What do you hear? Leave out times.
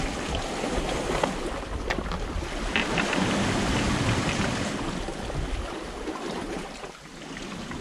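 Sea water washing and lapping against a rocky shore, a steady rushing noise with wind on the microphone.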